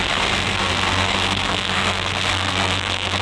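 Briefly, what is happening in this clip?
Align T-Rex 450 electric RC helicopter heard from its onboard camera: a loud, steady drone of the rotor and motor with a constant low hum.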